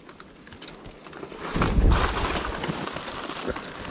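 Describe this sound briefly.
Dry leaves, twigs and roots crunching and rustling under feet and hands as a person clambers over a steep bank, with a few heavier thumps of footfalls.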